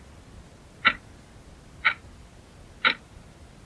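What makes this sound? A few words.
clock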